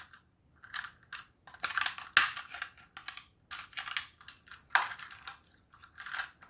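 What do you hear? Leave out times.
Flat-blade screwdriver prying at the plastic housing of a Noark fuse disconnector: irregular clicks, creaks and scrapes of the steel tip working the plastic halves apart.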